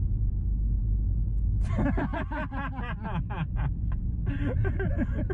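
Steady low road rumble inside a moving car's cabin; about one and a half seconds in, two men start laughing hard, and the laughter is the loudest sound.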